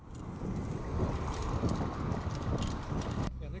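Riding noise from a moving bicycle: wind buffeting the microphone with scattered light rattles. It cuts off suddenly about three and a half seconds in.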